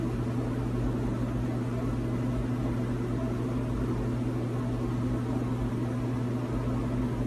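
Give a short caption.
Reef aquarium equipment running: a steady low electrical hum with a soft hiss of circulating water, unchanging throughout.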